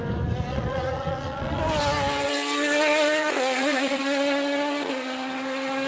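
Radical SR4 race car's engine running at high revs as it climbs away. A deeper, closer rumble gives way about two seconds in to a more distant, higher-pitched note, which breaks briefly twice at the car's gear changes.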